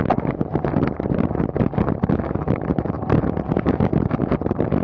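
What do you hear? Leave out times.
Steady wind and road noise on the microphone of a bike-mounted camera as a road bike climbs at about 20 km/h, with frequent small clicks.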